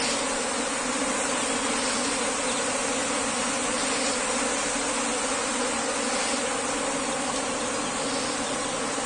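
A dense honeybee swarm in flight overhead, buzzing as a steady, many-layered hum.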